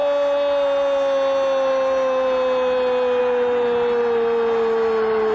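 A male football commentator's drawn-out goal call, 'Gol', held as one long loud note that slowly falls in pitch and begins to fade near the end.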